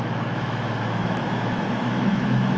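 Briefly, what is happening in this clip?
CrossCountry Class 220/221 Voyager diesel multiple unit running in along the platform, its underfloor diesel engines growing louder as it comes near.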